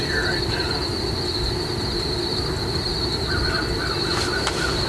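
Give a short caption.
Insects trilling steadily in a high, unbroken tone.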